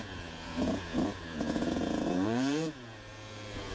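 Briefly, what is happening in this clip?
Kawasaki KX125 two-stroke dirt bike engine being ridden, its revs climbing and dropping over and over as the rider works the throttle and gears.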